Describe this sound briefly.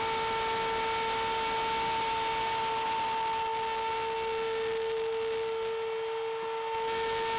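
Router spindle of a homemade CNC mill running at high speed while engraving lettering into a wooden board: a steady high whine over the hiss of cutting.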